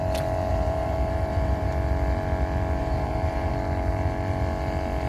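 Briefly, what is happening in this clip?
A steady hum of several held tones over a low rumble, unchanging throughout.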